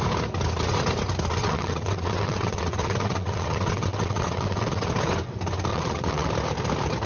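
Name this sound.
car engine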